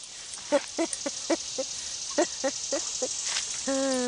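Domestic cat meowing as it walks: a run of short, quick chirp-like mews, then one longer meow about four seconds in that falls slightly in pitch.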